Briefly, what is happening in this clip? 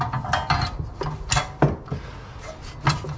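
Metal clinking and clattering as a steel coil spring is slid over a coilover strut and handled against it.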